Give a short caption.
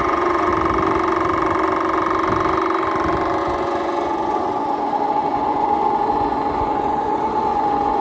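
Solar-powered tubewell running: an electric motor turns a belt-driven pump with a steady hum and whine, and water gushes from the outlet pipe.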